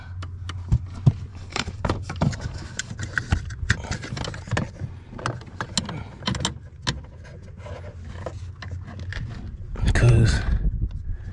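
Scattered small clicks, clinks and rattles of hand work on parts and wiring connectors under a pickup's dashboard, with a louder rustling burst about nine and a half seconds in.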